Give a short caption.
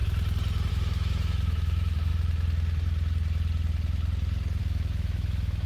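BMW R1200R's boxer-twin engine idling steadily, a constant low hum.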